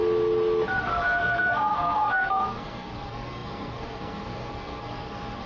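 Telephone dial tone that cuts off just under a second in, followed by a quick run of touch-tone (DTMF) keypad beeps as a number is dialled, then only a faint steady hum.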